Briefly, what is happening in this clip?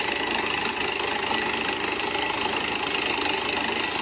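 Truck-mounted borewell drilling rig drilling, a loud, dense, steady mechanical noise.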